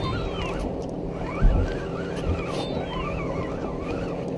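Spinning reel being wound in on a hooked fish, its gears giving a whine that rises and falls with each turn of the handle. Under it runs a steady engine hum from the boat's motor, and there is one knock about one and a half seconds in.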